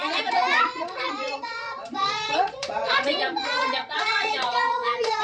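Several young children's high voices calling out and singing together, with hand clapping.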